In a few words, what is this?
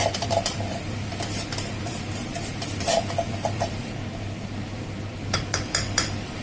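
stirring pan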